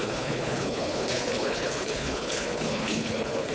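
Low, steady murmur of indistinct voices in a hall, with no clear words.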